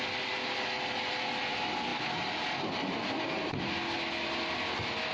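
Steady machinery noise of a band sawmill running, with one sharp wooden knock about three and a half seconds in as a freshly sawn plank is set down on a stack of boards.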